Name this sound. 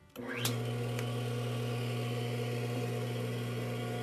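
electric motor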